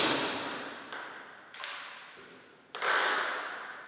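Table tennis ball and bat knocks in a reverberant hall: four sharp clacks, each ringing on in an echoing tail, the loudest at the start and about three seconds in.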